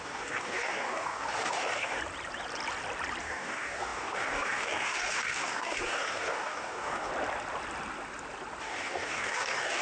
The lapping of the waves, White Sea, Russia - The lapping of the waves
The lapping of the waves.
Плеск морских волн.